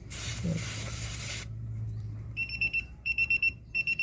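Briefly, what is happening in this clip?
A short hiss of air escaping from a tyre valve stem as a cap-type tire pressure monitoring sensor is unscrewed.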